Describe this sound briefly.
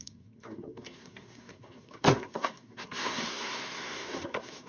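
Unpacking and handling sounds.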